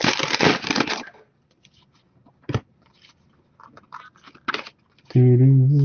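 A foil trading-card pack is torn open with a loud crinkling rip in the first second. Quiet clicks and rustles of the cards being handled follow. Near the end a man's voice hums one long steady note.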